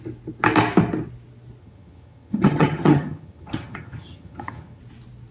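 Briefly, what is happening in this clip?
Hands handling a clay pot and things on a tabletop: a few scattered thumps and rustles.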